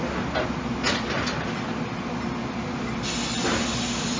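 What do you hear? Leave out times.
Steady industrial machinery hum with a few short metallic knocks as a steel gas cylinder rolls across the cylinder blaster's rollers and is stood upright.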